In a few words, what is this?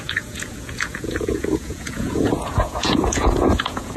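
puppy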